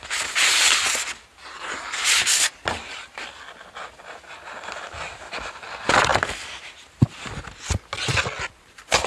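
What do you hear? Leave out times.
Handling noise of a cardboard box and paper: irregular rustling and scraping with a few sharp knocks and clicks, broken by short pauses.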